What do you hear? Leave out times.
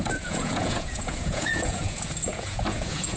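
An elephant playing with old rubber tyres hung from a wooden frame, pushing and pulling them with her trunk: a run of scattered knocks, scuffs and rustles.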